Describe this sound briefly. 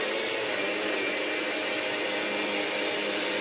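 NutriBullet personal blender running, blending hydrated sea moss with a little water into gel.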